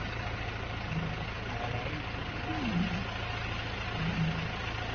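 Safari bus engine idling steadily, with a few brief, faint voices from passengers.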